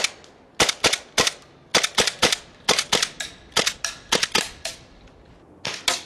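A Raven gas-powered airsoft pistol firing a rapid string of sharp shots in quick groups, about three a second. There is a pause of about a second near the end, then two more shots.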